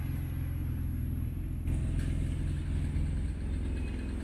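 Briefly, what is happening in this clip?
Road traffic with a vehicle engine running steadily close by.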